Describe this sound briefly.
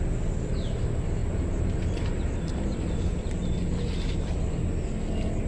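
Rural outdoor ambience: a steady low rumble with rows of short, high chirps repeating throughout, and a few brief rustles of leafy plants being handled as vegetables are picked.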